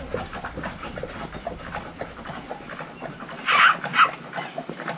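Carriage horses' hooves clopping on pavement in an irregular run of knocks as the horse-drawn carriage rolls along. Two short, loud noises come close together about four seconds in.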